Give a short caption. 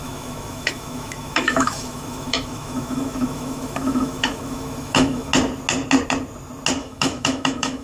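A cooking spoon stirring in a pressure cooker pot and knocking against its metal sides.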